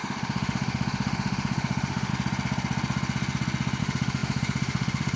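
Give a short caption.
Small gasoline engine of a TMG portable bandsaw sawmill running steadily with an even, rapid firing pulse, the blade not cutting.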